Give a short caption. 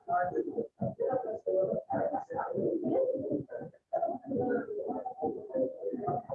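Indistinct, muffled talking in the room, choppy and gated, as heard through video-call audio.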